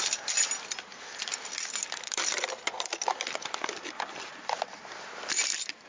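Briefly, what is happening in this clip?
Car keys jangling and clinking in bursts as cold hands fumble with them, with rustling and clicks of handling.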